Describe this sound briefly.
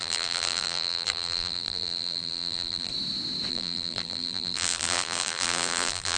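Crickets chirring in a steady high drone.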